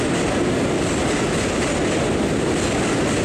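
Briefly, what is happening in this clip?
Kawasaki R188 subway train pulling into an elevated station. High wheel squeals come first as it approaches.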